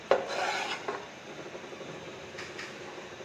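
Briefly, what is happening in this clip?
A cooking utensil scraping against the side of an aluminium pot as a whole cooked chicken is lifted out of the masala.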